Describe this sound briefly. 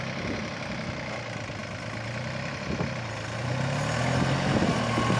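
Taral VST 818 compact tractor's diesel engine running quietly.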